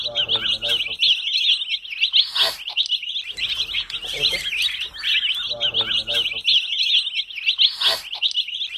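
Chicken chicks peeping rapidly and without pause, many high, down-slurred peeps overlapping, with quieter lower sounds beneath. Twice there is a brief rushing sweep, and the whole pattern repeats about every five and a half seconds, like a looped track.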